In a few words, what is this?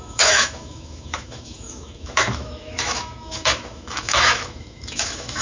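spoon and pot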